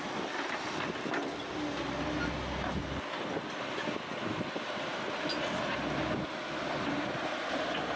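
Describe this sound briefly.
Caterpillar 312 hydraulic excavator working: its diesel engine running with a load that rises and falls as the arm and bucket move, with repeated knocks and clanks of the bucket and tracks in the soil.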